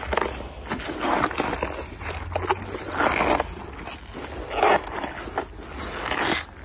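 Hippopotamus chewing a mouthful of lettuce close up: irregular wet crunching bursts every second or so.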